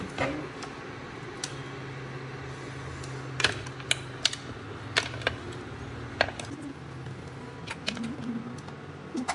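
Hard crab shells clicking and knocking against a pot and each other, about ten sharp, irregular clicks, over a steady low hum.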